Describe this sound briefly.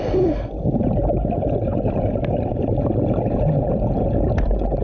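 A scuba diver's regulator breathing.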